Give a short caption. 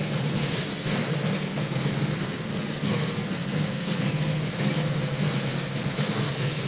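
Large mobile crane's diesel engine running steadily under work, heard from inside the operator's cab, with a faint steady high whine above it.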